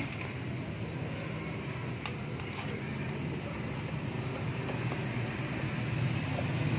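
Steady low mechanical hum from a running machine, with a few light clicks as wires and plastic parts are handled.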